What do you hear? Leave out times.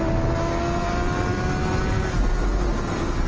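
A 1999 Kawasaki ZX-6R's 600cc inline-four engine accelerates hard.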